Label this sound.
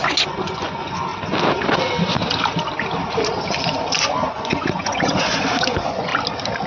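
water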